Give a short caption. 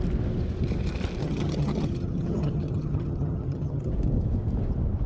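Wind buffeting the microphone, a loud, steady low rumble, with a few light clicks.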